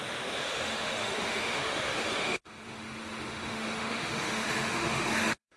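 Robot vacuum cleaner running on a hard floor: steady suction-fan noise over a low hum, growing louder, with a short break about halfway through before it carries on.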